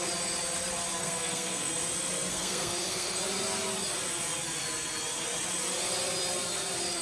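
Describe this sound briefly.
Multicopter drone's propellers buzzing steadily in flight, several tones wavering slightly up and down in pitch as the motors adjust, with a constant high whine above them.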